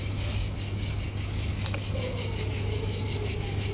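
A hand rubbing the dusty lid of an old metal tin can, with one small click a little before halfway. Behind it is a steady, pulsing chirring of insects, and a faint wavering tone comes in about halfway.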